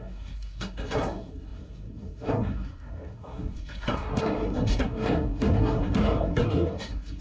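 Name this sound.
tool handling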